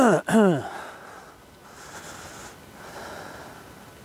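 A man coughing twice in quick succession in the first second, each cough trailing off with a falling voiced tone.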